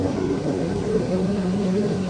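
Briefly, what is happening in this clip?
Schindler Smart 002 machine-room-less traction elevator car travelling upward, giving a steady ride hum with a constant low motor tone.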